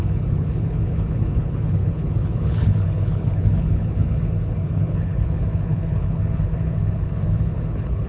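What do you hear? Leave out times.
Tractor engine running steadily, heard from inside the cab, while the hydraulics slowly raise the folding roller wings.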